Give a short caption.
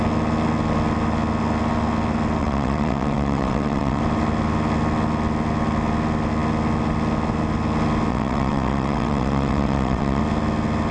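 Paramotor engine and propeller running at a constant cruise throttle in flight, a loud, unbroken drone with a steady pitch.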